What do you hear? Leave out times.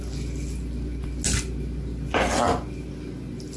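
Chef's knife cutting raw chicken on a wooden cutting board: irregular knocks of the blade on the wood, with soft scraping between them.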